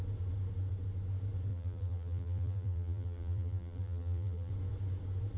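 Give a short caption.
Steady low rumble in the cockpit of a Boeing 737-800 as it slows and rolls along the runway after landing.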